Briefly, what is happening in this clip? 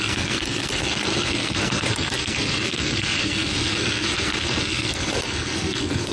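Riding noise on a moving bicycle: wind buffeting the microphone as a steady low rumble, over the hiss of tyres rolling on a paved path, with a few faint clicks.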